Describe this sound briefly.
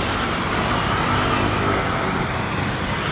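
Road traffic of cars and motorcycles passing on a multi-lane boulevard.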